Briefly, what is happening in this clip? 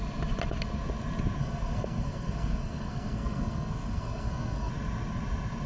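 Steady low rumbling airflow noise inside a glider cockpit during soaring flight, with no engine.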